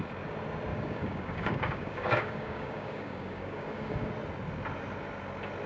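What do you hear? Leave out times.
ACE backhoe loader's diesel engine running steadily as the backhoe arm digs soil and stones.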